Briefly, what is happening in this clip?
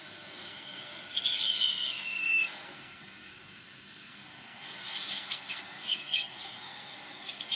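Hot air rework gun blowing steadily over a circuit board as a surface-mount chip is heated off it, with about five loud bursts of high, bird-like chirping over the top.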